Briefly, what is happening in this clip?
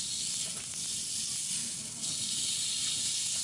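Food sizzling on a hot camp grill.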